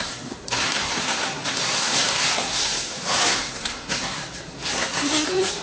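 Foil snack-chip bags crinkling and rustling as chips are handled and tipped out, with one louder crackle partway through. A short low hum of a voice near the end.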